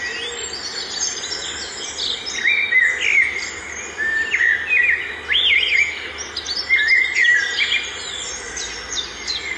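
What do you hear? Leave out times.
Small birds chirping and trilling in many short, repeated calls over a faint steady background noise.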